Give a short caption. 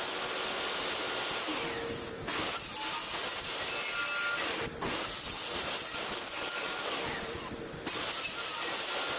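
Table saw crosscutting a pine board on a sled.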